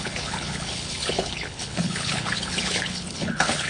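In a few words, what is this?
water splashing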